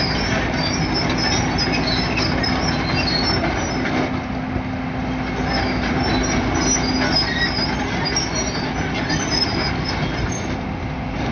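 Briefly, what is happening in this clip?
Liebherr R924B crawler excavator running and travelling on its steel tracks.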